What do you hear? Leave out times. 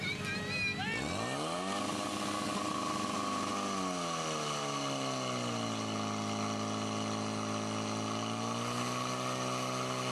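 Shouting voices.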